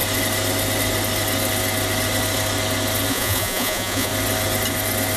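Sieg C3 7x14 mini lathe running at a steady speed with a constant whine while a boring bar bores out a brass plain bearing.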